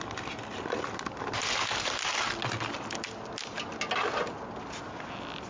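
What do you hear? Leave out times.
Hatchet chopping a resin-soaked pine log on a wooden chopping block.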